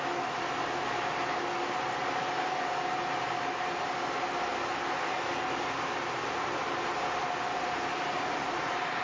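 Steady drone of ship engines and machinery with a constant mid-pitched hum over an even hiss, unchanging throughout.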